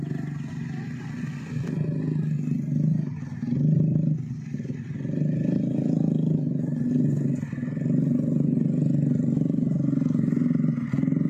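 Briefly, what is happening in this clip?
Several small trail motorcycles' engines revving, the pitch rising and falling again and again, as the bikes struggle through mud loaded with sacks of grain.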